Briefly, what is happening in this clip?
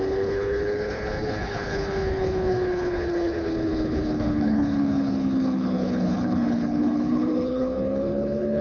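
Aprilia superbike's engine heard from on board at track speed, its pitch climbing under throttle and dropping back several times as the rider brakes and changes down.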